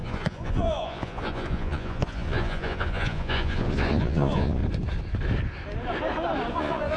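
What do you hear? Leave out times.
A futsal player running with a body-worn camera on artificial turf: steady rustle and rumble from the running and movement, broken by many small knocks of footsteps and ball touches.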